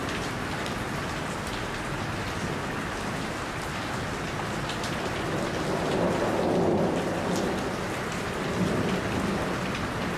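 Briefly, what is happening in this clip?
Heavy rain falling steadily.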